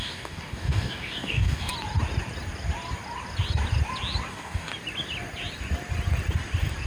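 Several birds chirping and calling, many quick high chirps mixed with a few short whistled notes, over irregular low rumbles of wind on the microphone.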